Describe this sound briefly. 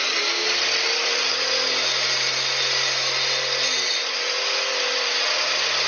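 Handheld power tool running against a plaster wall, with a wet-and-dry vacuum drawing off the dust through a hose attached to the tool.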